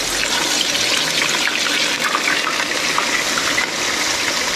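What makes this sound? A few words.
frying food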